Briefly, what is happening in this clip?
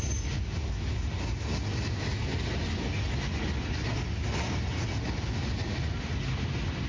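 Norfolk Southern freight train of gondola cars rolling past at close range: a loud, steady rumble and clatter of steel wheels on the rails.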